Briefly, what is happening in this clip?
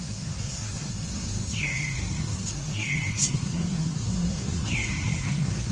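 Outdoor ambience.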